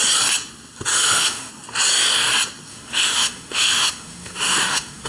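Rigid plastic card scraping acrylic paint across a sketchbook page, in repeated short strokes a little under two a second.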